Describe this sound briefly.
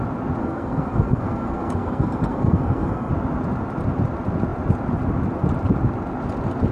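Club Car DS golf cart driving at speed: wind on the microphone, road rumble and body rattles. A GPS speedometer sounds a rapid, high, even beeping.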